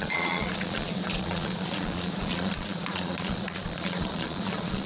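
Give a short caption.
A gloved hand stirring and squeezing a runny mix of egg, sugar, melted butter and oil in a ceramic bowl: faint, scattered wet clicks and taps over a steady low hum.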